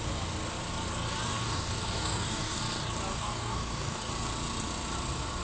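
Steady street ambience: the low rumble of a slow-moving small truck's engine, with a steady high-pitched insect buzz over it.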